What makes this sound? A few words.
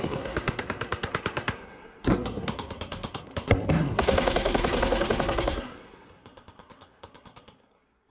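machine gun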